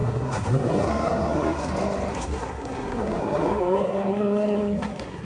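SUV engine revving hard as the vehicle accelerates away on a dirt road. The pitch climbs in surges and falls away near the end.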